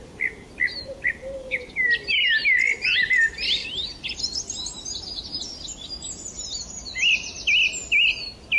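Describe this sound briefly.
Songbirds singing: runs of quick, repeated chirps and high, fast trills, overlapping at times and coming in bursts with short lulls.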